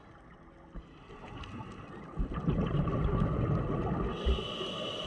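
Scuba diver's exhaled bubbles from the regulator, heard underwater as a loud, noisy rumble that builds about a second in and runs for roughly three seconds, with a brief high-pitched tone near the end.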